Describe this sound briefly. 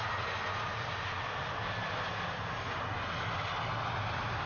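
Two Airbus A320-family jetliners flying low on final approach, one after the other.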